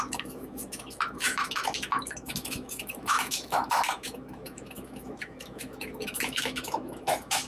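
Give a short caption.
A wire whisk beating eggs, heavy cream and spices in a glass bowl: quick, irregular wet splashing and clicking as the whisk churns the liquid.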